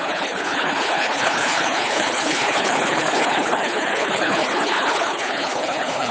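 Steady rush of running water, an even hiss that holds without breaks or swells.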